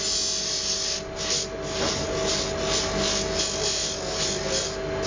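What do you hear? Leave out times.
Electric bench motor spinning a sanding disc.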